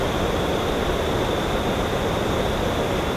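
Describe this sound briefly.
Steady outdoor evening ambience by a lake: an even, unbroken hiss with a constant high-pitched band and no distinct events.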